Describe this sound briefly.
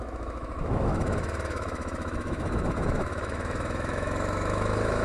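Honda XL600R's 589cc single-cylinder engine running at low revs.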